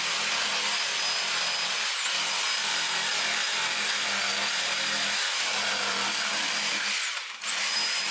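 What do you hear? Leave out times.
Electric jigsaw cutting a thin wooden knife-handle scale, running steadily with a high motor whine and several short breaks.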